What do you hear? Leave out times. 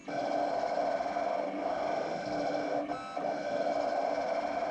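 USCutter vinyl cutter's motors whirring as the blade carriage and rollers move, cutting lettering into white heat transfer vinyl.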